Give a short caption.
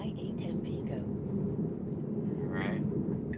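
Steady road and tyre noise heard inside an electric Tesla's cabin while driving at about 35 mph, with low voices over it at times.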